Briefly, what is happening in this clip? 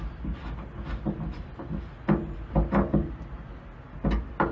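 Irregular clicks, knocks and scrapes of a screwdriver working at the rear corner bracket of a VW Beetle's steel sunroof panel.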